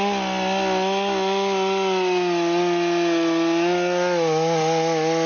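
Two-stroke chainsaw held at high revs while cutting through a thick mango branch, its engine note steady and sagging slightly in pitch midway under load. The chain is dull, which the user calls shot.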